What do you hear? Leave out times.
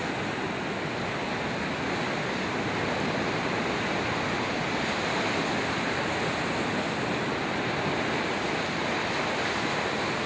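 Ocean surf: small waves breaking and washing through shallow water, a steady rushing that swells and eases slowly.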